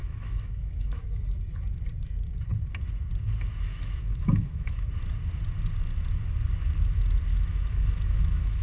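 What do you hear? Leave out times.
Low rumble from inside a moving cable car cabin, growing steadily louder.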